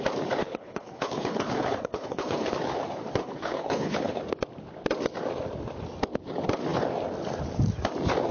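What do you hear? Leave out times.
Firecrackers bursting on the ground in rapid succession: a dense, continuous crackle of sharp bangs with no real pause.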